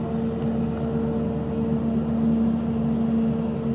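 Fast ferry Ramon Llull's four engines ("turbinas") running as a steady drone with a constant low hum.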